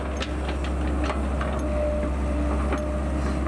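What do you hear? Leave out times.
Cat E120B excavator's diesel engine running steadily, with a faint on-off hum and many scattered sharp knocks and clanks as the bucket works over the mud.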